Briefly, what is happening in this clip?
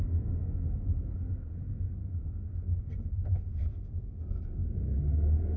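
Car driving, heard from inside: a steady low rumble of engine and tyres on the road.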